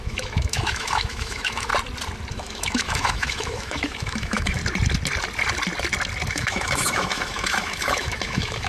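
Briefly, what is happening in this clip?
Water trickling and splashing, with many scattered small clicks and knocks.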